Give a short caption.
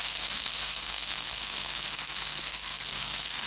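Minced-meat cutlets sizzling steadily in hot oil in a frying pan as a crust forms on the underside.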